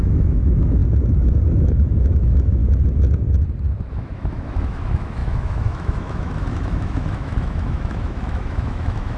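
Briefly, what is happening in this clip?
Model railway train running along the track, heard from a camera carried on the train.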